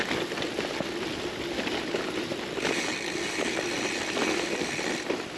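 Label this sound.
bicycle tyres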